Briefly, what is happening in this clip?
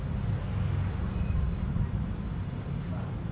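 Steady low rumble of background noise, with a few faint brief higher tones.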